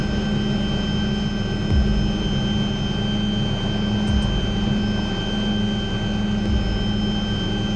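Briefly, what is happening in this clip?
MD 500C helicopter running, heard from inside the cockpit: the Allison 250 turboshaft's steady high whine over the pulsing low drone of the rotor and drivetrain.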